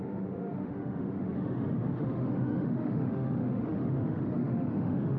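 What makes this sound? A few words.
aircraft engine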